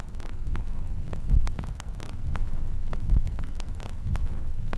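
Steady low hum with faint crackle, and a dull thump about every two seconds.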